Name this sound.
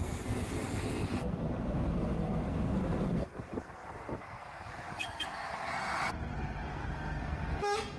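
truck horn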